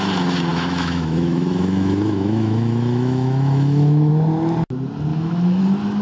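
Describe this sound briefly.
First-generation Subaru Impreza rally car's flat-four engine revving up and falling back again and again as the car accelerates and brakes through tight turns, with tyre squeal in the corners.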